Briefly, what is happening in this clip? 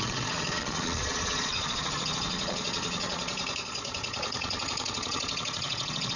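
Mamod SR1A live-steam model steam roller running along a tabletop under its own steam, its small engine beating rapidly and steadily.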